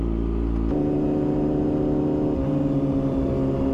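Yamaha R6 sport bike's inline-four engine running steadily at highway speed, its note shifting about a second in and stepping slightly lower midway.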